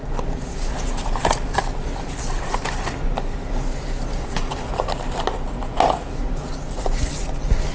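Satin ribbon and card stock being handled on a tabletop while a bow is tied around a paper book box: soft rustling and scattered light taps, with one sharper tap a little after five and a half seconds in.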